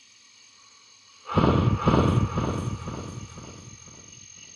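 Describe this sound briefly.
Crickets chirring steadily in a night-time insect chorus.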